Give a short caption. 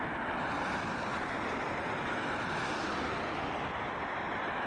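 Street traffic noise.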